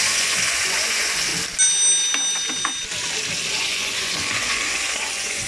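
Raw meat sizzling in hot oil with sautéing garlic and onion in a cooking pot, just after being tipped in, the sizzle slowly dying down. A brief metallic ring sounds about one and a half seconds in.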